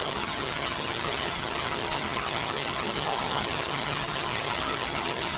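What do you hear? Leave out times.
Heavy rain falling steadily, with the rush of a swollen, flooding stream: an even, unbroken hiss.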